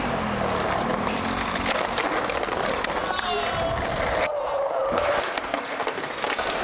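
Skateboard wheels rolling over pavement, with scattered knocks of the board and people's voices calling out.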